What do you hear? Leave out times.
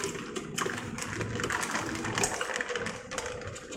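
Kitchen handling: knocks and clicks as a glass blender jar is opened and soft orange food chunks are dropped into it.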